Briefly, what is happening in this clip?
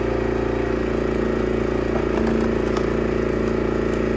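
Engine of a homemade hydraulic log splitter running steadily at a constant speed.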